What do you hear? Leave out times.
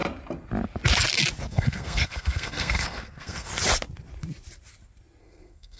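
Handling noise from the recording phone as it is moved and picked up: rustling and scraping against cloth and surfaces.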